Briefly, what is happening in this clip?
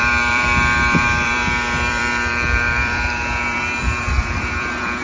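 A steady electrical hum made of several held tones.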